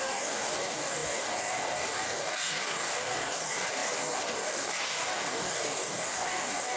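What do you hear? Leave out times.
Steam hissing from the cylinder drain cocks of GWR King class 4-6-0 No. 6024 King Edward I.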